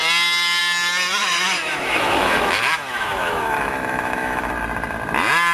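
Losi 5ive-T RC truck's small two-stroke gasoline engine revving up and down as it is driven. It climbs to a high steady whine, drops back, and revs hard again near the end after a brief cut.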